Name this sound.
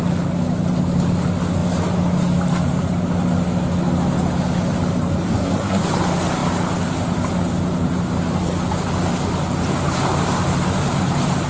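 boat engine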